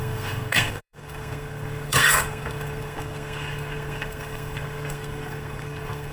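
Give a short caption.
A few sharp clinks of a metal spoon against a soup pot, over a steady low hum.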